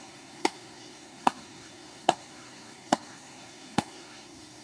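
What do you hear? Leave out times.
Wood being chopped with a hand blade on a log block.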